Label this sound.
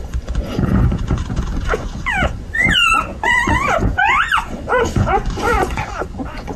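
puppy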